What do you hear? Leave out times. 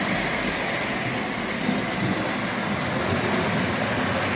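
Repaired model steam locomotive and its train running on metal track: a steady motor whir with wheels rumbling on the rails.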